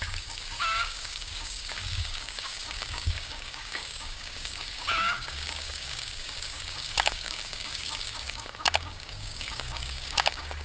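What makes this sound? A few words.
poultry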